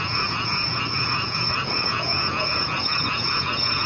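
A steady night chorus of frogs and insects, with a high trill pulsing about three times a second over a low rumble.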